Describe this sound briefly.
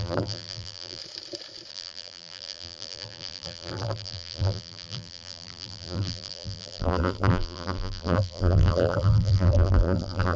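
Water sloshing and irregular muffled knocks picked up by a waterproof action camera housing mounted on a speargun, as the gun and a speared fish are handled at the surface, over a steady high hum from the housing.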